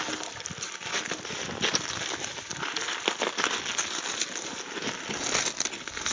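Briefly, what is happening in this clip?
Crunching and crackling of pebble gravel under boots, irregular and continuous, as a person shifts and crouches on a gravel riverbank.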